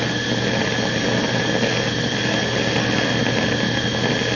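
Steady even hiss of a lit Bunsen burner's gas flame, holding level throughout.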